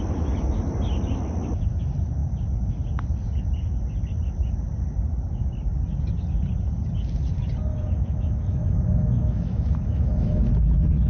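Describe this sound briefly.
Outdoor ambience: a steady high-pitched insect drone and scattered short bird chirps over a low rumble of wind on the microphone.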